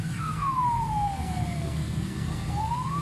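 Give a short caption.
A siren wailing.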